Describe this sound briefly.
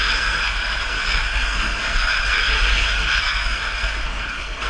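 Wind rushing over an action camera's microphone while sliding down a groomed ski run: a steady, loud rush with a low buffeting rumble, over the constant hiss of snow scraping underfoot.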